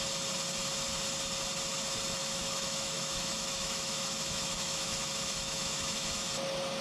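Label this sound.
vacuum cleaner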